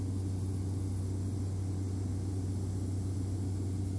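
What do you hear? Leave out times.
Seaplane's propeller engine heard from inside the cabin in flight: a loud, steady low drone that holds one pitch throughout.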